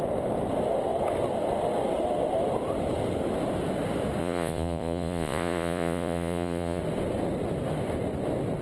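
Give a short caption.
Steady rush and rumble of wind buffeting an action camera's microphone in flight under a tandem paraglider.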